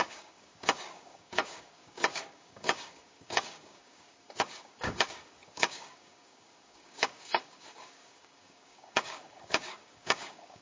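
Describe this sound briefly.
Kitchen knife chopping onion on a wooden cutting board.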